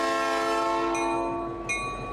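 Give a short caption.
Nathan P3 air horn on an EMD GP10 diesel locomotive sounding the grade-crossing signal.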